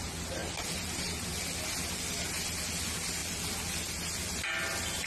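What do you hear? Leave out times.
Steel spatula chopping and scraping chopped onion and tomato on a flat iron griddle.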